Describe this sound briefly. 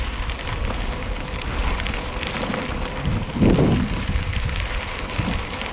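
Wind buffeting the microphone in repeated low gusts over a steady crackling hiss of bicycle tyres rolling on a gravel trail.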